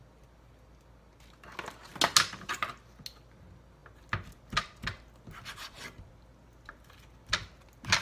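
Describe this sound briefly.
Chef's knife cutting raw chicken breast into chunks on a cutting board: irregular sharp knocks of the blade on the board, with a few longer rasping slicing strokes.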